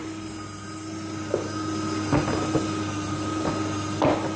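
Electric paper shredder motor humming steadily while it cuts through card and cardboard, with a few sharp cracks, the loudest about four seconds in.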